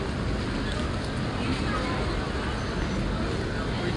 A sunny Saturday in October; People on café terraces, kids playing and one loud motorcycle.
Binaural recording.